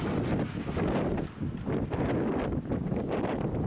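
Loud wind buffeting the camera microphone, rising and falling in gusts.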